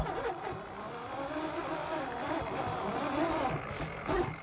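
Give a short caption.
Radio-controlled car's motor, heard from a camera on the car, its pitch rising and falling again and again as the throttle is worked. A few knocks from the car running over the paving.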